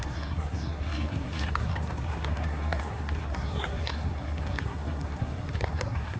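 Walking in the rain: footsteps on a wet garden path and irregular ticks of raindrops, over a steady low rumble.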